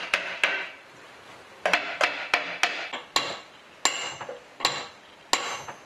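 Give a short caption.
Hammer blows on a steel drift rod driving the rotor shaft out of a generator's end frame: sharp, irregularly spaced metallic knocks, some with a brief ring.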